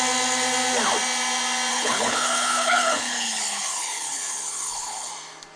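CNC router spindle with a tapered ballnose bit running and cutting wood, its pitch dipping and recovering briefly twice. About halfway through the spindle spins down with a falling whine that fades out.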